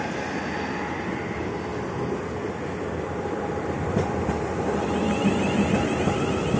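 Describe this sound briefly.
Trains moving through a station on the rails: a passing train rumbles and rattles over the track.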